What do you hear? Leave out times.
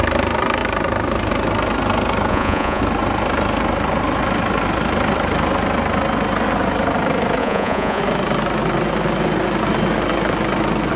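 Helicopter flying overhead on approach to land: a loud, steady mix of rotor beat and engine noise.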